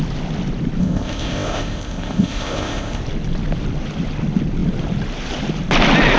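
Wind buffeting the microphone over small waves lapping on a sandy shore. About five and a half seconds in, the wind noise suddenly becomes much louder.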